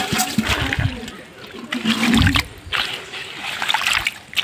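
Shallow muddy water splashing and sloshing in short, irregular bursts, with a few dull thuds and sharp slaps.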